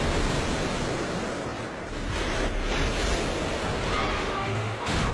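A heavy splash of water followed by surging, rushing water, with a few short high cries near the end.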